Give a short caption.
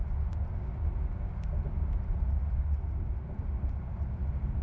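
Steady low rumble of a car cruising at highway speed, heard from inside the cabin: tyre and road noise with the engine underneath.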